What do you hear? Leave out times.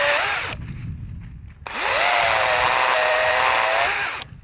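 DeWalt battery-powered chainsaw cutting through bush honeysuckle stems in three bursts.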